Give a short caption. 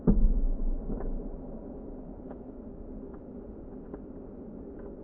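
Birds pecking and handling sunflower seeds on a wooden platform feeder: scattered small clicks and ticks.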